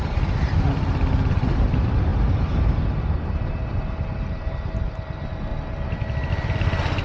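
Wind buffeting the microphone over a motorcycle's running engine while riding at speed. A faint steady whine joins in about halfway through.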